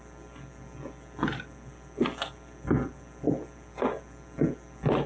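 Footsteps of a person walking across a stage floor: about eight evenly spaced steps at roughly two a second, starting about one and a half seconds in.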